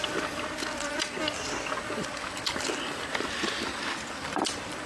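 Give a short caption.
A person eating squid with chili dipping sauce.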